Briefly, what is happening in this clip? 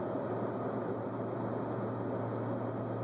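Aircraft cabin noise in flight: a steady rush of engine and airflow noise with a constant low hum underneath.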